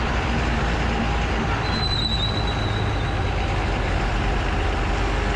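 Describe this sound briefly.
Lorry on the move, heard from under its chassis by the front wheel: a loud, steady rumble of tyres on the road, engine and wind noise.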